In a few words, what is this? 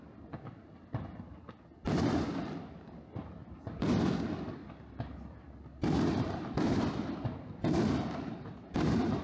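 fireworks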